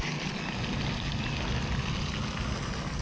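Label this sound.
fountain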